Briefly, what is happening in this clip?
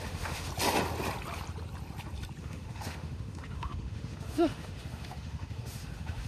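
Water splashing and sloshing as a bamboo polo fish trap is plunged and worked in shallow pond water by a person wading, with about seven separate splashes.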